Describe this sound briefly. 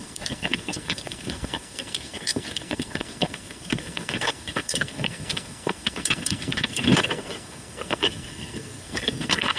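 Irregular metallic clinks and ticks of a half-inch NPT tap being turned by hand with an adjustable wrench in a turbo oil-drain flange, with the wrench and tap knocking and scraping on the metal.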